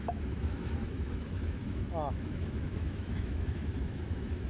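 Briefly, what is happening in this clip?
Freight train of open gondola wagons passing at a steady speed: a continuous low rumble of wagon wheels running on the rails.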